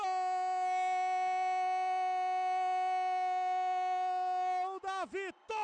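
A male TV commentator's long goal shout, 'gooool', held on one steady high pitch for about four and a half seconds, then breaking into a wavering, wobbling pitch near the end.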